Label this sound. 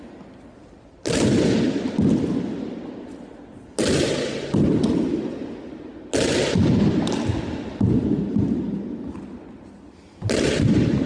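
ball impact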